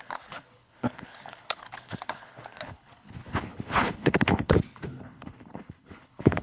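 Knocks, taps and rattling handling noise from a phone being moved around near a metal shopping cart. The knocks are scattered at first, then come in a loud cluster about three and a half to four and a half seconds in, with one more loud thump near the end.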